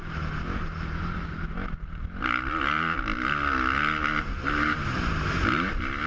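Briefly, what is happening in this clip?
Dirt bike engine revving up and down over and over through the gears as it is ridden hard around a motocross track.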